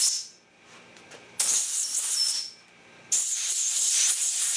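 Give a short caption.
24V cordless drill running steadily with a high whine as it drills a 5/32 tap-drill hole into the milling machine table.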